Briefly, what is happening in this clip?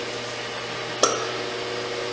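Metal parts of a Shimpo RK-2 pottery wheel's shaft and bearing housing clinking as they are handled by hand while the bottom bearing is removed.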